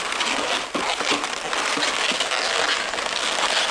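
Long latex twisting balloons rubbing and squeaking against each other as they are twisted and threaded through one another by hand, a continuous rustle.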